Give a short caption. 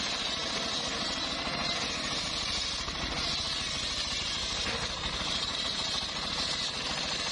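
Homemade engine-driven circular saw bench ripping a teak log lengthwise: the large blade cutting through the wood over the steady running of its engine.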